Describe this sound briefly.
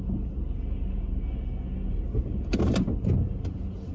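A car creeping slowly through a drive-through car wash machine, heard from inside the cabin as a steady low rumble with a faint hum.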